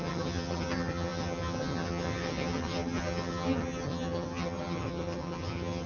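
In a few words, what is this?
honeybee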